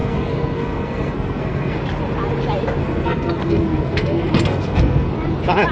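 A parked tour bus's engine idling with a steady low rumble while people talk over it, and a few short knocks in the second half.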